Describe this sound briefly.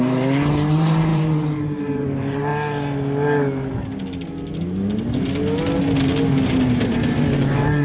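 WaterCar Panther amphibious vehicle's engine revving up and down under load on sand.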